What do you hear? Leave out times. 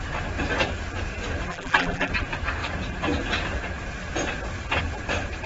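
Irregular light clicks and rustles of car wiring and connectors being handled by hand behind the dashboard, over a steady low hum.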